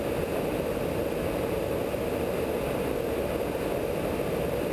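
Steady in-flight noise aboard a KC-135 tanker at the boom operator's station: an even, unbroken rush that does not change.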